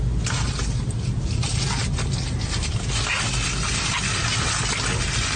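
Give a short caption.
Eating sounds: a spoon scraping and clicking in a small cup of mac and cheese, with chewing and mouth noises, over a steady low hum.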